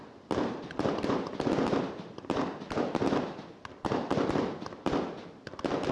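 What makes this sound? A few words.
fireworks cake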